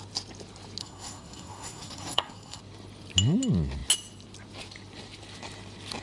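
Light clinks and clicks of a fork against a salad bowl and dishes during tasting, with one short hummed 'mmm' about three seconds in that rises and falls in pitch; it is the loudest sound.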